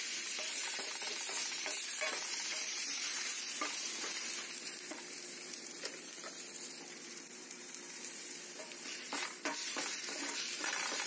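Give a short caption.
Eggs sizzling in a cast iron skillet while a wooden spatula stirs and scrapes them, with many short scraping clicks.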